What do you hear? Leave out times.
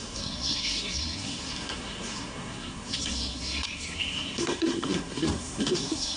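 Metal spoons and dishes clinking and knocking against a stainless steel mixing bowl as pasta salad ingredients are tipped in and stirred, in scattered sharp clinks with quick clusters of them, over a steady low hum.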